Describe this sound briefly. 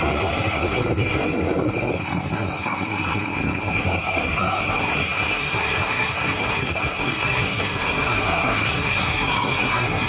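Engine and road noise of a moving bus, heard from inside the bus, with a voice sounding over it.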